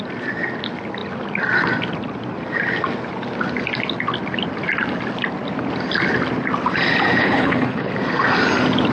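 Water lapping against the plastic hull of a pedal-drive fishing kayak, with scattered small clicks and knocks from the boat; the wash grows louder twice, about six and a half and eight and a half seconds in.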